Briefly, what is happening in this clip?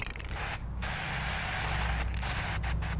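Aerosol can of spray paint hissing as it sprays paint onto a styrofoam block: two longer sprays with brief breaks.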